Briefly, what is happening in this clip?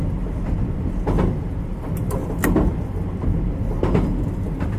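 JR Kyushu 817 series electric train, motor car KuMoHa 817-1009, running along the line, heard from on board.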